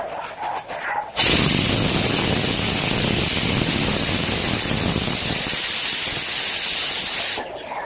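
Stainless-steel pressure cooker venting steam through its weight valve: one loud, steady hiss that starts abruptly about one and a half seconds in and cuts off about six seconds later. It is the cooker's whistle, the sign that it has come up to full pressure.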